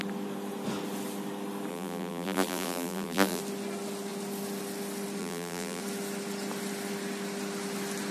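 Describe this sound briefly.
A steady electrical machine hum.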